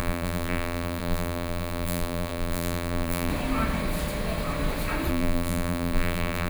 Touqianzhuang Station - Island platform
in the Touqianzhuang Station platform, Sony PCM D50 + Soundman OKM II